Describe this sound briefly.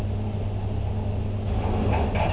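Ship-to-shore gantry crane's drives heard from the operator's cab, a steady low hum.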